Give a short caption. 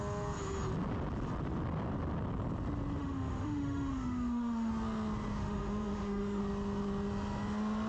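2023 BMW S1000RR's inline-four engine heard onboard at full track pace, with rushing wind noise throughout.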